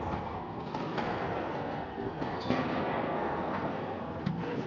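Squash ball being struck by rackets and hitting the court walls during a rally: sharp knocks at irregular intervals, about a second apart, ringing in the hall over a steady murmur of spectator chatter.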